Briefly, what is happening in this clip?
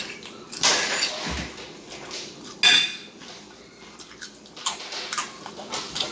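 Metal fork clinking and scraping against a ceramic plate of rice and chips as food is picked up, in scattered sharp clicks.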